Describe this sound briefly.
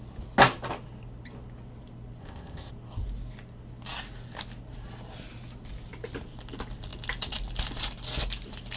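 Foil wrappers of Donruss Elite football card packs crinkling and rustling in the hands.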